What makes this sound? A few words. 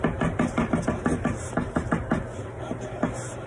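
pen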